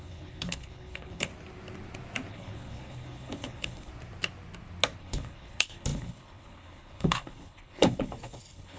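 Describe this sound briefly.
Hands handling a new Stihl MS 271 chainsaw: irregular clicks and knocks of its plastic housing and parts.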